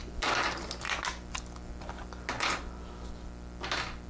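Small plastic pill-organizer boxes clicking and rattling as they are pulled out of a zippered fabric case and handled, with several short scraping rustles and sharp clicks spread through.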